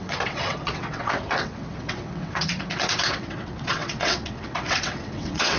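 Foil packaging of a fiberglass casting roll being handled and opened, crinkling in irregular crackles, loudest about five and a half seconds in.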